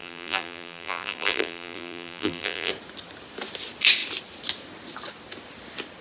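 Scattered light clicks and taps from a plastic acrylic paint squeeze bottle being handled, capped and moved about on a wooden tabletop, the sharpest click about three and a half seconds in.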